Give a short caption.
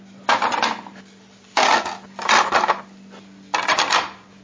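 Heavy blackened baking pans, gripped with a metal pan lifter, clattering down onto ceramic plates.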